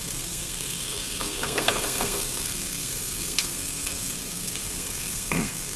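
Chicken breasts frying in hot oil in a sauté pan, a steady sizzle as the second side browns, with a few light clicks about one and a half seconds in.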